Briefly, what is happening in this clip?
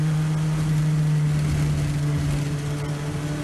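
Race car engine at full throttle, heard from inside the cockpit on track.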